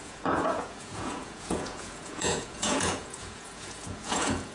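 A metal spoon stirring a thick ground-hazelnut filling in a glass bowl, scraping and clinking against the glass a few times amid softer rubbing.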